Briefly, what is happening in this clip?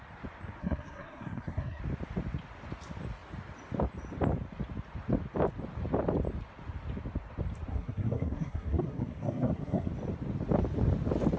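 Strong gusty storm wind buffeting a phone microphone: a low, irregular blustering that swells and drops from gust to gust.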